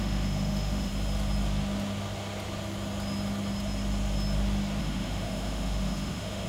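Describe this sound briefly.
Gorenje WA65205 front-loading washing machine in its final spin with a king-size duvet, on an 800 rpm programme: a steady motor and drum hum with a faint high whine that comes and goes.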